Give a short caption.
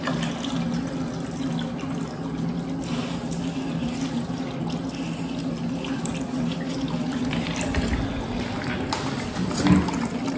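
Melted beeswax pouring and trickling from a bucket and from a tap into a strainer and tub, over a steady low hum. A few knocks.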